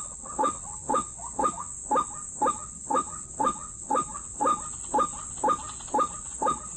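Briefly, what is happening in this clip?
White-breasted waterhen calling.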